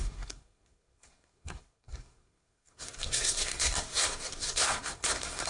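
Two brief knocks, then about three seconds in a foil trading-card pack is torn open, its wrapper tearing and crinkling in quick, sharp crackles.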